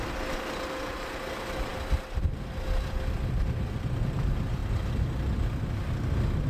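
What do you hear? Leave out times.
Renault Master van's 2.3 dCi diesel engine idling with a steady hum, under an uneven low rumble.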